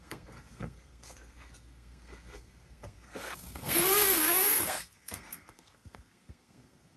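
The zipper of a mesh mosquito net tent being pulled along in one continuous zip of about a second and a half, its pitch wavering up and down. A few light clicks and rustles come before it.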